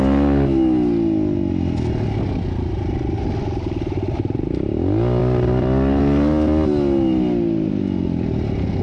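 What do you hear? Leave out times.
Dirt bike engine running under way, revving up and dropping back several times as the throttle is worked.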